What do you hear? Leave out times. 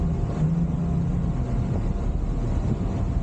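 Jeep Wrangler's engine revving hard under load in soft sand.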